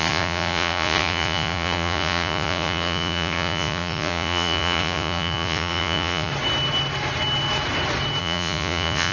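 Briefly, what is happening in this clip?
Steady din of factory machinery, an even mechanical noise over a continuous low hum.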